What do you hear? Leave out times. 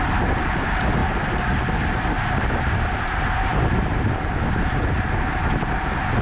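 Steady wind rush on the microphone and tyre noise from a road bike riding at race speed, with a thin steady tone running through it.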